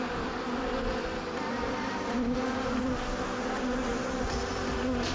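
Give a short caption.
Honeybees buzzing around the hive entrance, a steady hum of many wingbeats with individual bees' pitches wavering as they fly close past. A newly installed nuc colony, active at its entrance.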